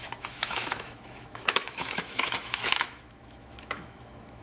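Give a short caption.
Crinkling and rustling of a pouch of Swerve icing sugar being handled and tipped over a mixing bowl, with many sharp little clicks.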